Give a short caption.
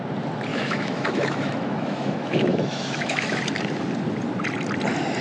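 Wind buffeting the microphone over a choppy pond, with a few brief splashes of water close to the bank.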